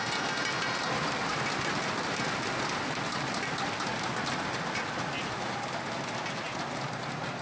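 Large arena crowd: many inflatable thundersticks clattering with a mass of voices, the clatter thickest at first and slowly dying down.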